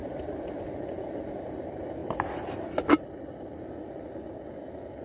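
Pot of kimchi stew boiling on a camp stove, a steady low rushing, with a few sharp clicks a little past halfway, the last and loudest about three seconds in.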